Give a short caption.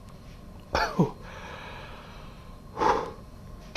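A man's non-speech vocal sounds.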